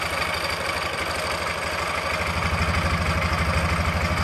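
Ural Troyka's air-cooled boxer twin idling steadily while it warms up, a little louder about halfway through. It has a slight extra clatter that the mechanic puts down to the original Russian timing gears.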